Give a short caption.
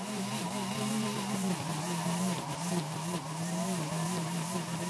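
Petrol string trimmer (weed eater) engine running at high speed while its line cuts overgrown grass.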